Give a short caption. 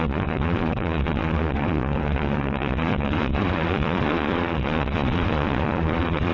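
Fireworks barrage at close range, overloading the microphone into a dense, steady, very loud rumble with no single bang standing out and faint cracks scattered all through it.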